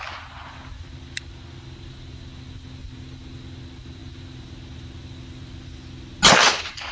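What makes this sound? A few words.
pistol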